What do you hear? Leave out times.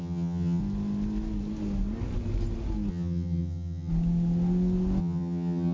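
Honda S2000's four-cylinder engine under hard driving, heard from inside the cabin.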